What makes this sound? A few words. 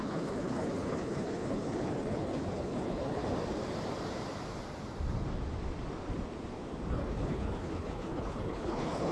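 surf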